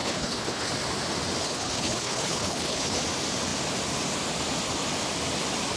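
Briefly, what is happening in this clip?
River water rushing steadily, a noisy sound.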